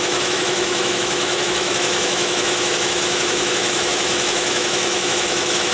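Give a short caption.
Several multi-needle commercial embroidery machines running together: a steady, dense mechanical clatter of stitching with a steady hum.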